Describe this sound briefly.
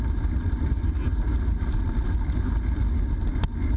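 Steady wind rumble buffeting a GoPro's microphone while riding a bicycle, mixed with tyre noise.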